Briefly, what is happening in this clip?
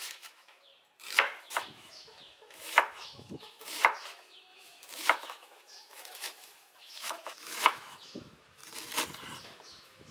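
Chef's knife cutting onions on a wooden cutting board.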